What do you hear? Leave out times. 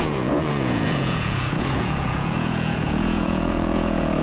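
Dirt bike engine revving, its pitch rising and falling repeatedly as the throttle opens and closes.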